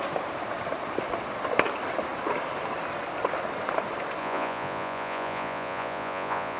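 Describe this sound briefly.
Shallow creek water running over rocks, a steady rushing, with scattered sharp ticks and taps through it.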